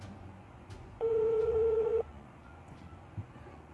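A single steady telephone line tone, about a second long, played through a handheld phone's speaker.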